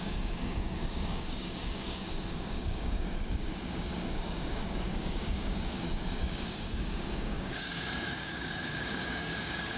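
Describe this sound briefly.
Steady machinery noise around a parked cargo jet on an airport apron: a constant high-pitched whine over a low rumble.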